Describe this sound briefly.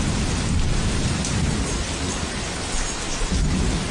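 Heavy rain falling steadily on a roof.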